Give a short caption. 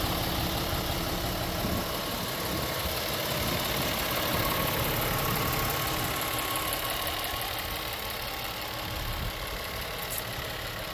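Scania G450 tractor unit's 13-litre straight-six diesel idling steadily.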